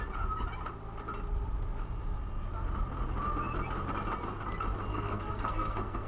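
Small crawler bulldozer's diesel engine running under load as it tracks forward pushing earth with its blade, with a steady high squeal over the engine.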